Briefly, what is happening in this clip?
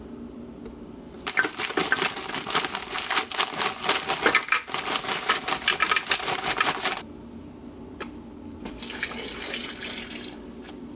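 Countertop blender blending a frozen-fruit protein smoothie.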